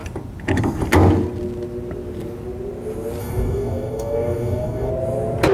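Laguna SmartShop 2 CNC router being powered up: a sharp click of the switch about half a second in, then a hum of several tones that slowly rises in pitch as the machine's electrics come on.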